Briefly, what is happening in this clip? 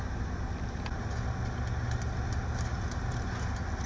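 Steady low rumble of idling vehicles and freeway traffic.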